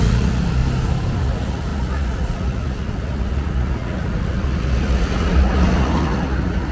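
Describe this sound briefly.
Street traffic.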